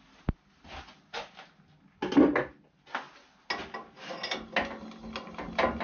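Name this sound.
wood lathe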